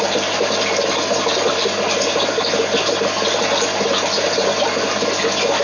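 Aquarium filter running: a steady stream of water bubbling and splashing with rapid small pops, over a steady low hum.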